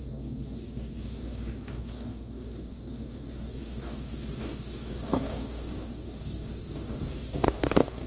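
Steady low hiss of a Blackstone gas griddle's burners running under tortillas, with a few light knocks about five and seven seconds in.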